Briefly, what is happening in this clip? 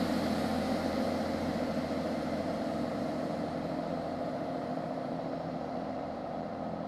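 Great Western Railway Class 165 and Class 166 Turbo diesel multiple units running past, their underfloor diesel engines giving a steady drone of several pitches.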